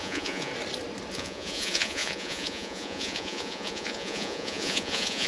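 Aluminium foil crinkling as foil-wrapped rotis are unwrapped, over the steady low rumble of a moving train carriage.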